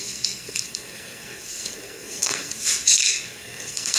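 Small plastic sample packets of microcontroller chips rustling and crinkling as they are handled. A quiet start is followed by three short crackly bursts in the second half.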